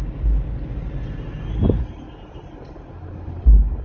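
Low rumble of a car interior, with heavy thumps at the start and again about a second before the end, and a short swelling noise near the middle, typical of a phone microphone being handled in a parked car.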